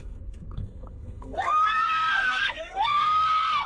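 A person screaming twice in a high pitch. The first scream starts about one and a half seconds in and rises then falls. After a short break the second is held steady and cuts off just before the end. Low steady background noise comes before the screams.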